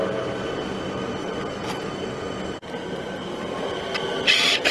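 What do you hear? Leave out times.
Melbourne Metro suburban electric trains running through station platforms: a continuous rumble of wheels and traction motors.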